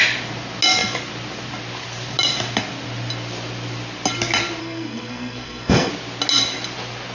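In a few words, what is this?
salad servers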